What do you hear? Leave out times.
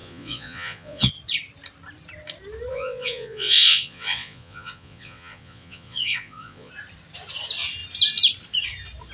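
Birds chirping: scattered short high chirps, with a few lower calls that rise and fall in pitch.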